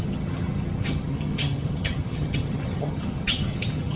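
Close-up eating sounds of a man eating nasi lemak by hand: wet chewing and mouth smacks, with fingers picking at rice and fried chicken on the plate. Short scattered clicks, one sharper click about three and a half seconds in, over a faint low hum.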